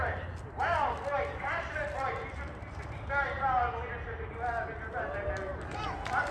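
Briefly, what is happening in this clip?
Indistinct talking that no words can be made out of, with a low steady rumble underneath.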